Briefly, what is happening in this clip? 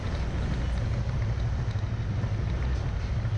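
Concrete mixer truck's diesel engine idling with a steady low rumble while it stands still, and heavy trucks pass close by in the next lane.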